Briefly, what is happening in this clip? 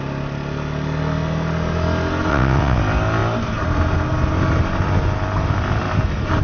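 Yamaha R125's single-cylinder four-stroke engine heard from the saddle while riding.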